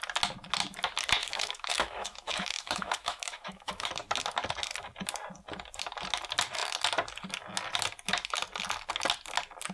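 Clear plastic blister tray crackling and clicking in quick, irregular snaps as fingers pry a small plastic toy backpack out of its moulded slot.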